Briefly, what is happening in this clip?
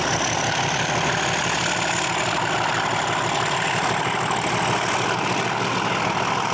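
Class 37 diesel locomotive's English Electric V12 engine working as it moves the sleeper train out.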